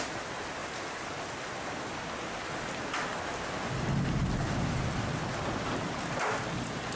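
Heavy rain pouring steadily, with a few sharp knocks of hailstones striking. A low rumble of thunder comes about three and a half seconds in and lasts about two seconds.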